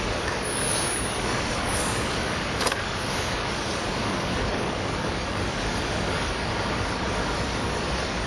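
Container freight train's wagons rolling past, a steady noise of wheels on rail, with a single click about two and a half seconds in.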